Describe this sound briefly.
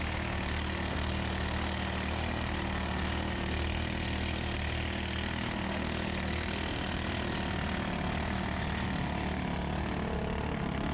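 A fast long-tail speedboat's engine running loud and steady, holding an even pitch.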